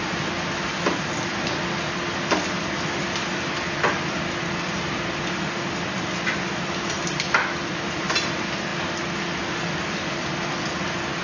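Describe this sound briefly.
Kitchen stovetop cooking: a steady sizzling hiss over a constant low hum.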